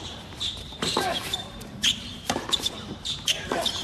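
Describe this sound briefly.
Tennis rally on an outdoor hard court.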